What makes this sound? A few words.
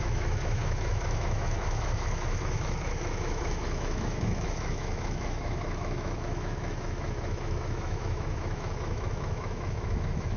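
truck engine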